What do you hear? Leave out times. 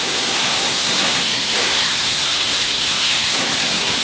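Car-wash jet hose spraying high-pressure water onto a pickup truck to rinse off the dirt.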